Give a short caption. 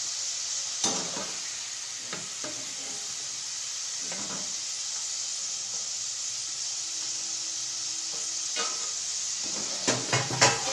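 Batter-coated potato sticks deep-frying in hot oil, a steady sizzle. A steel slotted spoon knocks and scrapes against the pan now and then.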